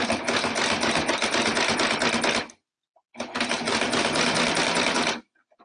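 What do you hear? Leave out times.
Electric domestic sewing machine stitching through quilted fabric in five runs.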